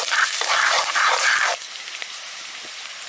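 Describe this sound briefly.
Buff (buffalo) meat curry sizzling in hot oil in a pan while it is stirred, with frequent short scrapes and clicks of the spoon against the pan.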